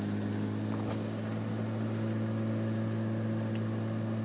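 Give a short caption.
A steady low motor hum, like an idling engine, running throughout.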